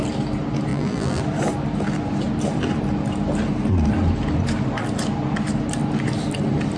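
Spoons scraping and clicking in aluminium foil pudding trays, with faint chewing, over a steady low hum. One brief louder low sound about three and a half seconds in.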